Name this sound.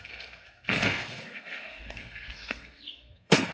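rhubarb harvesting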